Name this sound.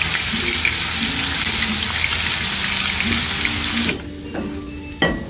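frying onion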